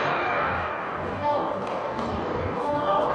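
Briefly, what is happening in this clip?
Ice stocks clacking into each other on the ice.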